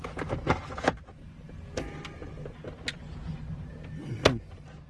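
Plastic center-console trim of a Mazda RX-8 clicking and knocking as it is handled and fitted. There are a few light clicks in the first second and one sharp snap about four and a half seconds in, over a low steady rumble.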